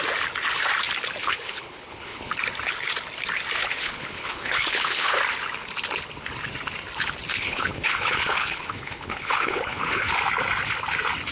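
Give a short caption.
Hands groping through mud and shallow muddy water, with irregular small splashes, sloshes and squelches.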